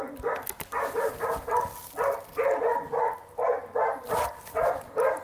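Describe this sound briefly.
Hunting dog bay-barking at a wild boar it is holding.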